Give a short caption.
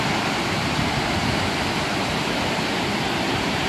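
Tortum Waterfall pouring over a rock cliff in several wide strands: a loud, steady rush of falling water.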